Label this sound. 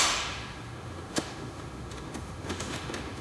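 masking tape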